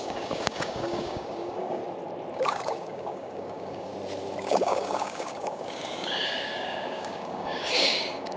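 Water sloshing and splashing at a kayak's side as a small mulloway is held in the water to revive it before release, with several sharp splashes from the fish over steady low background noise.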